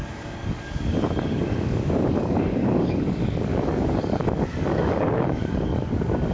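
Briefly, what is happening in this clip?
Outdoor city street ambience.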